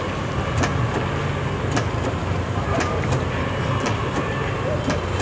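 Small backpack crop sprayer's pump motor running with a steady low hum, with faint, irregular ticks over it.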